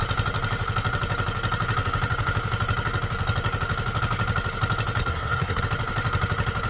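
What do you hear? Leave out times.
Small engine of a motorized outrigger boat (bangka) running steadily as the boat cruises, an unchanging drone.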